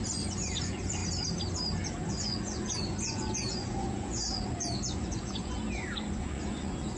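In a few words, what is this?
birds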